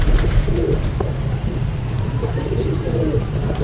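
Domestic pigeons cooing, a few soft low coos over a steady low hum.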